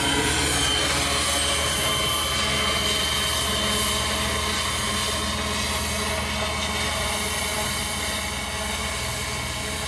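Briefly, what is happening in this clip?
Radio-controlled 600-size scale MD500E helicopter with a multi-blade rotor head in flight: a steady motor whine and rotor hum.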